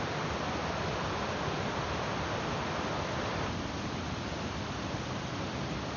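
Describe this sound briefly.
Stream water flowing over rocks.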